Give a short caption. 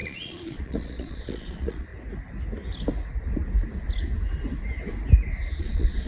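Birds chirping in short calls over a steady high insect buzz.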